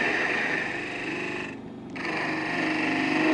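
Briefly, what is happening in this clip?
Small wood lathe running while a turning tool cuts into a spinning wooden blank, throwing off shavings: a steady hum with the hiss of the cut.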